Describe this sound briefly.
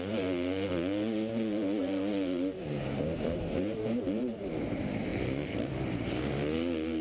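KTM MX2 motocross bike's engine at race pace, heard from the rider's helmet, revving hard and dropping back over and over as the throttle is opened and shut through the track's corners and jumps.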